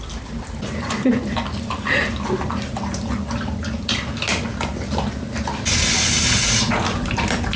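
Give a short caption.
Dogs eating from their food bowls: faint chewing and many small clicks of teeth and food against the bowls.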